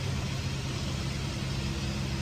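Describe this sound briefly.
Cessna 150's four-cylinder Continental O-200 engine and propeller droning steadily in cruise, with a rushing hiss of air over the airframe.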